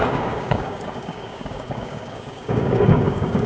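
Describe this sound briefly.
Steady, fairly quiet rain.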